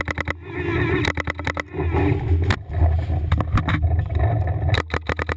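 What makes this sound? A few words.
paintball marker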